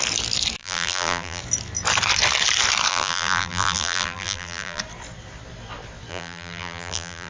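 Aluminium foil wrappers crinkling and rustling as they are peeled off white chocolate bars. The crinkling is loudest for about the first four seconds, then turns faint.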